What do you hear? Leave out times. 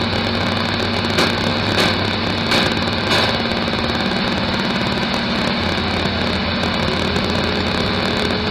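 Loud, dense droning soundscape.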